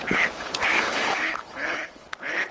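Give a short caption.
Duck quacking.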